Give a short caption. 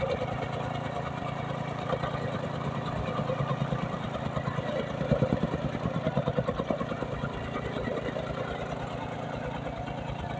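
Gasoline tamping rammer compacting loose soil: its small engine running steadily while the shoe pounds the ground in a fast, even rhythm.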